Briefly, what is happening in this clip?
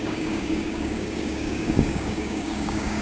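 Ride-on lawn mower's engine running steadily at a distance, a low even hum.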